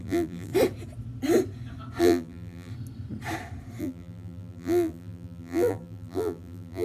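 A boy laughing hard in about ten short, uneven bursts, with gasping breaths between them.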